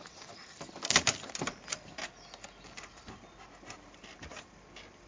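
German Shepherd dogs moving about on a car boot floor: claws clicking and a chain collar jingling, with a clatter of sharp knocks about a second in.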